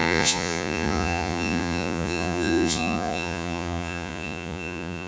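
Passenger train pulling out slowly, its stainless steel coaches rolling past with a steady rumble of wheels on rail and a thin high wheel squeal. There are two sharp clacks, about half a second and about three seconds in, and the sound fades as the train moves off.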